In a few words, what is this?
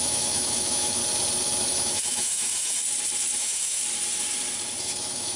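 lathe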